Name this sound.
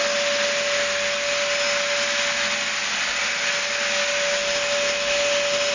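fogger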